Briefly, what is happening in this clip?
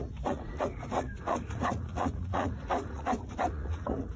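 Threaded filter bowl of a kerosene oil-line filter being slowly unscrewed by a gloved hand.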